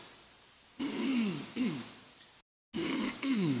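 A man clearing his throat close to a microphone in short rasping bouts, one about a second in and more just after three seconds, each falling in pitch.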